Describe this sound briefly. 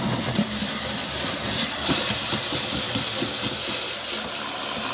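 Duct-cleaning hose working inside a heating duct through a floor register: a loud, steady rushing hiss of moving air.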